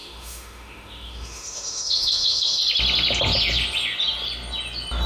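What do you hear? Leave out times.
Birds singing and chirping, with quick trilled runs of high notes.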